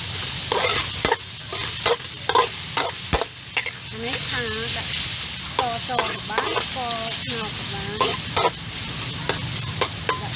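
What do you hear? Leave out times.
Pork belly and garlic sizzling in a large metal wok.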